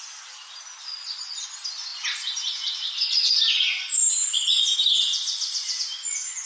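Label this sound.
bird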